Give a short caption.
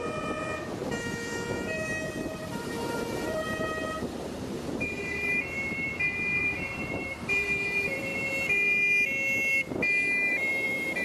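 Two-tone horns on several vintage fire engines sound at once, their alternating high-low notes overlapping out of step, over the running engines of the passing trucks.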